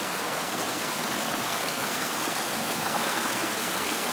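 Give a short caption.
Shallow mountain stream running over rocks in a narrow gorge: a steady rush of water.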